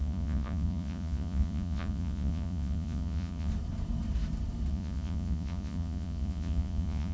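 Old Rheem gas furnace running with its burner lit, a steady low rumble with a few faint clicks. The blower fan has not yet come on, as the furnace is still heating up.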